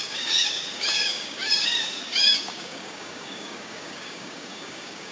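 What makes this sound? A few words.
animal calls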